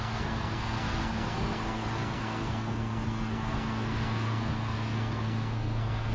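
Small boat's motor running steadily at cruising speed, a constant low drone, with wind across the microphone and water rushing past the hull.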